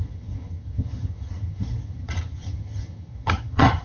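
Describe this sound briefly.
Wooden rolling pin rolling out dough on a wooden cutting board, a low rumbling broken by a handful of sharp knocks of wood on the board.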